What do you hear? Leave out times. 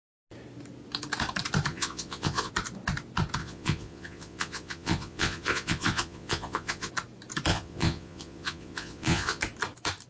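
Typing on a computer keyboard: rapid, irregular key clicks in several stretches, broken by a few short silences.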